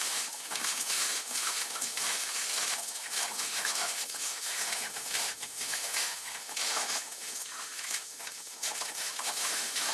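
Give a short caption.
Tap water running over an indigo-dyed silk scarf and splashing into a plastic bucket as the scarf is rinsed.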